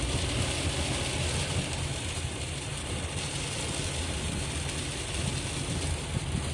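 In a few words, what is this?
rain on car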